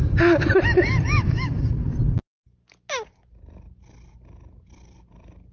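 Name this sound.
cat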